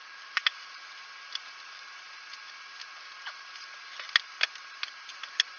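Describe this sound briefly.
Scattered light clicks and taps at uneven intervals over a steady hiss, from small parts and tools being handled at a workbench.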